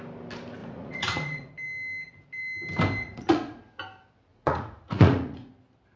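Microwave oven running with a steady hum, then finishing its cycle with three beeps. This is followed by several sharp clunks as the door is opened and the mug is taken out and set down.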